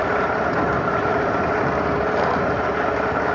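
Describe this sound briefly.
Honda CG 125 Fan motorcycle's single-cylinder four-stroke engine running steadily as the bike rolls slowly over cobblestones, with even road noise.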